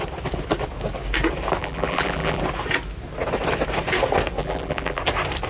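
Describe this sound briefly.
Cardboard parcel handled on a wooden table: irregular taps and knocks as the box is set down and turned, and scraping of cardboard.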